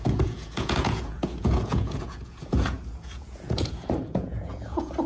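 Hard plastic Tesla Wall Connector housings knocking and clacking as they are handled and set against each other in their cardboard box: a scatter of irregular thunks and clicks.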